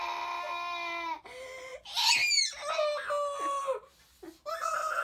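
A boy wailing in long, drawn-out mock sobs. A high shriek falls away about two seconds in, and there is a brief pause just after four seconds before the wailing resumes.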